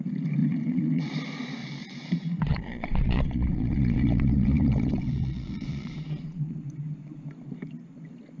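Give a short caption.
A scuba diver's own breathing through a regulator: about five breaths, each exhale a loud surge of gurgling bubbles, with hissing between.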